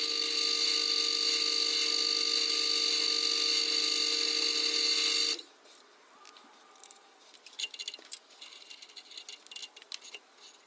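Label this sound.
drill press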